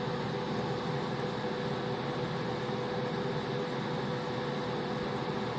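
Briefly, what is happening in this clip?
Steady mechanical hum with a constant mid-pitched tone running under a noisy background, unchanging throughout.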